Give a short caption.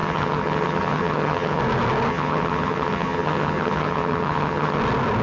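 Steady rushing of wind and road noise on the microphone of a bike-mounted camera while riding a road bicycle at speed.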